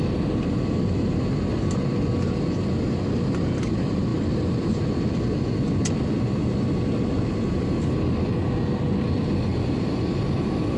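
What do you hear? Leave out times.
Jet airliner cabin noise on final approach: steady engine and airflow noise heard from a seat over the wing, with a faint steady hum on top.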